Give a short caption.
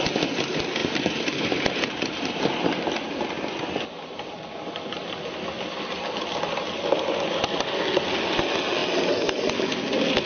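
Model diesel locomotives running on a model railway track: small electric motors whirring and wheels clicking and rattling along the rails, with freight wagons in tow.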